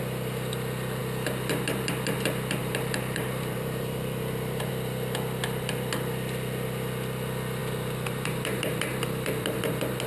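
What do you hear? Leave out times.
Clusters of quick, light hammer taps on a steel punch driven against a broken-off bolt stub with a snapped easy-out stuck in it. Under them a generator engine runs with a steady hum.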